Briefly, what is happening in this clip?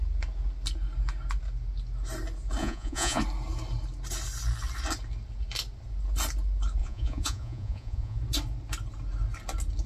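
Boiled crawfish shells being cracked and peeled by hand, a run of small sharp clicks and crackles.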